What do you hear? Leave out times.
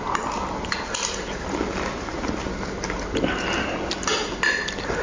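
Close-miked eating of pani puri: a metal spoon clinking against glass bowls and cracking open puri shells, with scattered clicks and chewing sounds.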